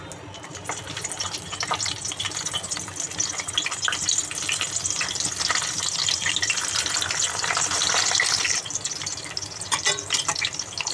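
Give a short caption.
Kababs shallow-frying in hot oil in a steel pan.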